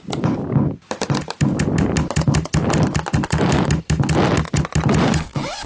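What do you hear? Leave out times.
Composed electroacoustic soundscape of processed percussive clicks and knocks.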